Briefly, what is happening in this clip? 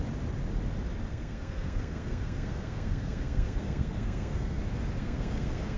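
Motorcycle being ridden on a road: a rush of wind over the bike-mounted camera's microphone with engine and road noise.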